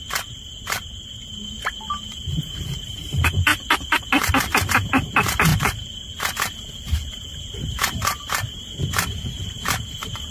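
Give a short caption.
Insects droning steadily at a high pitch, over sharp camera-shutter clicks.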